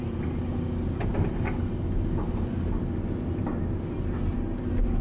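Large excavator's diesel engine running steadily, heard from the operator's cab, a low even rumble with a steady hum over it.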